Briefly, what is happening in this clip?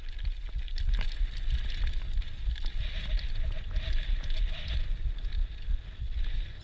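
Mountain bike ridden over a rough dirt trail, heard from the rider's own bike: a constant low rumble with dense rattling and clicking from the bike over the bumps.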